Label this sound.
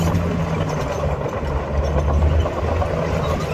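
diesel engine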